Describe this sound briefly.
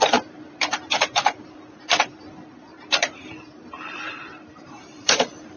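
Typing on a computer keyboard: irregular sharp key clicks, some in quick pairs and short runs, with pauses between, over a faint steady hum.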